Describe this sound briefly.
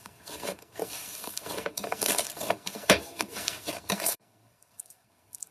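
Slime being worked by hand.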